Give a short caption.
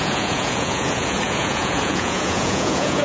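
A waterfall's loud, steady rush of falling water.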